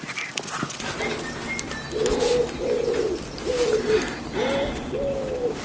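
A pigeon cooing faintly: a run of short, low coos, a little more than one a second, starting about two seconds in.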